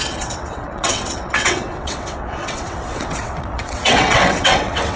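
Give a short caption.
Metal scaffolding parts clinking and knocking as a guardrail frame is lifted and hooked onto the scaffold: scattered knocks.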